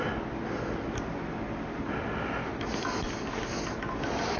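A man breathing hard through his nose as he strains on a wrench with an Allen bit against a seized Allen-head bolt in a cast-iron engine block, with a couple of sharp metal clicks from the tool.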